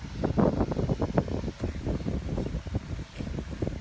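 Rustling and low, irregular bumps of handling noise on the phone's microphone as plush toys are shuffled and pressed across a bedspread.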